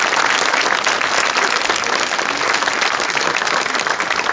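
Studio audience applauding, many hands clapping in a steady, even wash.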